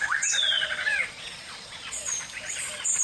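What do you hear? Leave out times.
Several birds chirping and calling: quick whistled notes that sweep downward, louder in a few clusters.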